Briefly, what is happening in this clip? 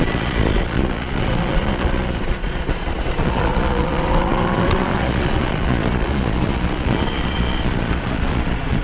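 Kawasaki ZX-10R inline-four engine running at highway speed under heavy wind rush on the microphone. The engine note eases as the bike slows.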